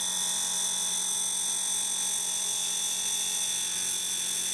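Compressed air hissing with a loud, steady, high whistle from the air-bearing spindle of a home-built end mill sharpening fixture. Under it runs the steady hum of the grinding wheel's motor.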